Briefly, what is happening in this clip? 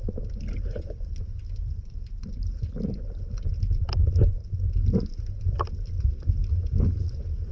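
Underwater sound picked up by a submerged camera: a steady low rumble with irregular clicks and knocks scattered through it, and a faint steady high hiss.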